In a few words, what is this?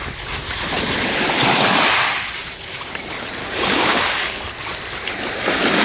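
waves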